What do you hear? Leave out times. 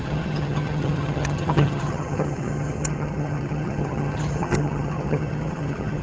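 Inside a car's cabin in the rain.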